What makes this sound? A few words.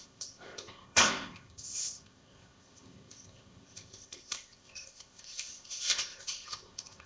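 scissors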